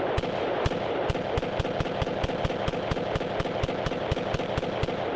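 A 5.56 AR-15 rifle (Standard Manufacturing Model A) firing rapidly and steadily, about four to five shots a second, in one long string.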